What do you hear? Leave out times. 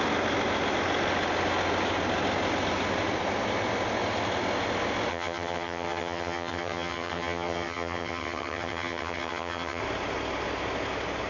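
Heavy tractor-trailer hauling a Shinkansen car moving slowly past, its engine a steady low hum under a wash of engine and road noise.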